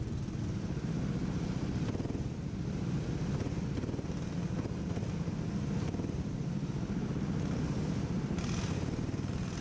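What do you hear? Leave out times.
Rental go-kart engine running at speed, heard close up from the driver's seat, its note rising and dipping with the throttle.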